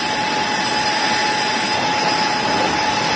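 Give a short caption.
Jet aircraft engine running on a carrier flight deck.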